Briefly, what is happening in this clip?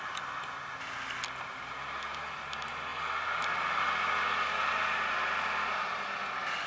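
Snowmobile engines running as the sleds ride across the snow.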